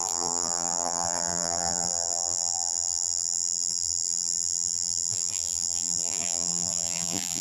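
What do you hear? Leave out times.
Steady high-pitched chorus of insects trilling.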